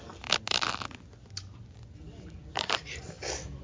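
Crunching and chewing on a Toxic Waste extreme-sour hard candy, heard as a few short bursts.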